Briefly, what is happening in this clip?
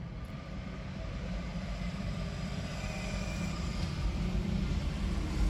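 Road traffic: a steady low rumble of vehicles.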